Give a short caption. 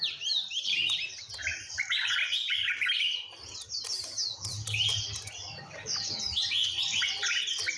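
A chorus of several songbirds chirping and singing at once: fast, overlapping high chirps and short trills, with no break.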